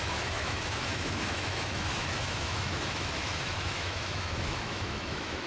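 CSX freight train rolling past at close range: a steady rumble of wheels on rail that gradually fades toward the end.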